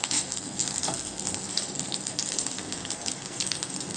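Sesame rice being stirred in a hot oiled pan, with a steady light sizzle and a few short scrapes of the spoon against the pan.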